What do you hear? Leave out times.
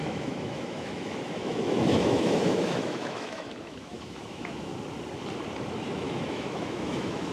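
Sea waves breaking and washing in over a shore of rounded stones and boulders.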